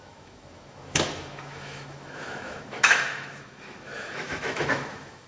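Interior door's handle and latch clicking sharply twice, about two seconds apart, followed by quieter rattling of the door.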